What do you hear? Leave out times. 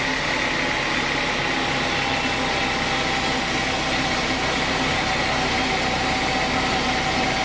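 Sawmill band saw running and cutting a teak log, a steady whine with a high tone over the noise of the blade in the wood.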